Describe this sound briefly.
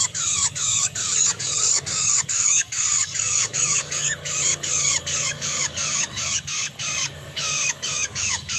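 Long-tailed shrike (pentet) calling.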